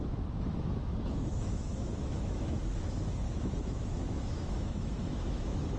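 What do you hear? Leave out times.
Car on the move as heard through a dashcam: a steady, loud low rumble of road and wind noise.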